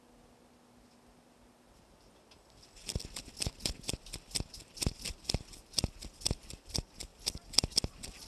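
A faint steady low hum inside the elevator car, then, from about three seconds in, footsteps clicking on a hard hallway floor at about two steps a second.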